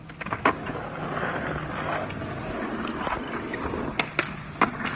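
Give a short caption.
BMX bike riding on concrete: tyres rolling with a steady low hum, broken by many sharp knocks and clacks of landings and the bike striking the ground and obstacles.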